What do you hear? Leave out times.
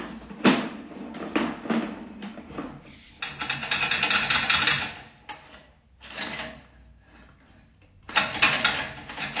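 Sewer inspection camera's push cable being pulled back out of the drain line: irregular clicks and knocks.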